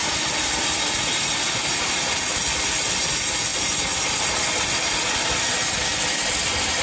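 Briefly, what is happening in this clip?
Sawmill band saw running, a steady hissing mechanical noise that does not change.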